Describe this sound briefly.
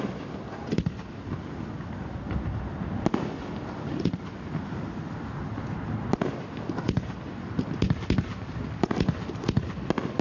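Aerial firework shells bursting overhead.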